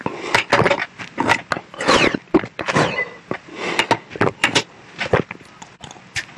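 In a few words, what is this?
eating sounds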